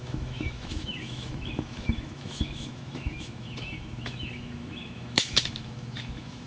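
Birds chirping repeatedly in short calls over a steady low hum, with scattered light clicks and one sharp knock about five and a half seconds in.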